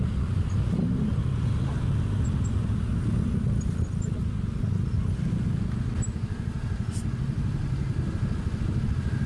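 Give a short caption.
Motorcycle engine running in traffic, loud.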